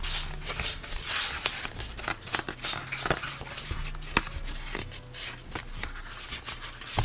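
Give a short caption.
Pages of a Happy Planner budget sticker book being leafed through: paper and sticker sheets rustling and flapping, with a few sharp ticks.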